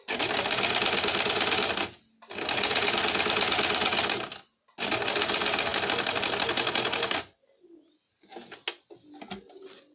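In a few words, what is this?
sewing machine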